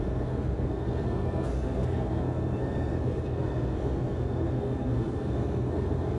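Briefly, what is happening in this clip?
An ATR 72-600 turboprop's Pratt & Whitney PW127M engine and propeller heard from inside the cabin as the aircraft rolls on the ground.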